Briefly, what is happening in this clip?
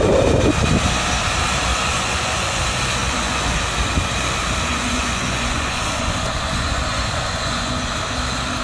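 Zetor tractor diesel engines working steadily under load, pulling a disc and seed harrow through soil.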